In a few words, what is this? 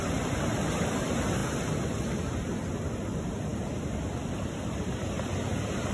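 ocean waves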